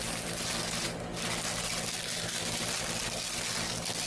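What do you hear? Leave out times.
Packaging being worked open by hand, crinkling and crackling continuously.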